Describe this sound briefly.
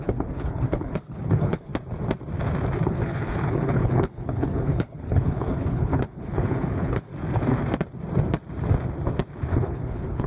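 Fireworks display: a steady stream of sharp bangs and cracks at irregular intervals over a continuous low rumble.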